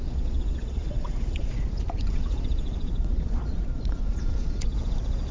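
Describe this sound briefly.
Spinning reel cranked in short spurts during a lure retrieve, its gears whirring briefly again and again. Underneath, water laps against a small boat's hull with a steady low rumble.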